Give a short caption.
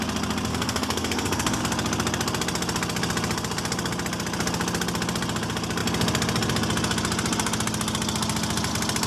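The engine of a small wooden outrigger fishing boat running steadily under way.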